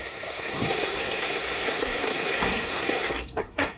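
Kitchen faucet running onto a cast iron griddle being rinsed in the sink, with occasional knocks of the iron against the sink. The water shuts off about three and a half seconds in, followed by two sharp clunks as the griddle is set down.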